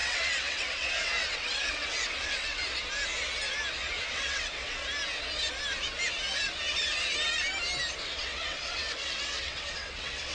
Bempton, UK - Kittiwake soundscape ...
Kittiwake soundscape ... RSPB Bempton Cliffs ... kittiwake calls and flight calls ... guillemot and gannet calls ... open lavalier mics on T bar on the end of a fishing landing net pole ... warm ... sunny ... morning ...